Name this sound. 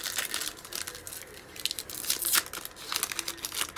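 card pack wrapper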